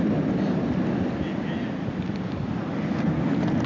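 Steady wind noise on the microphone, with the wash of ocean surf.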